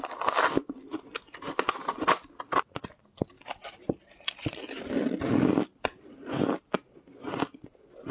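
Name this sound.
ice eating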